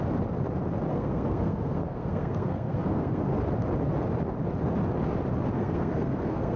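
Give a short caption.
Loud, steady wind rush buffeting the microphone of a camera on a Yamaha TDM900 motorcycle riding at road speed in a gusty storm, with the ride's road and engine noise underneath.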